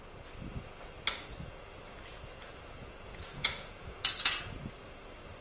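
A few sharp, light clicks, about four in all, the loudest pair near the end: metal surgical instruments being handled during cataract surgery.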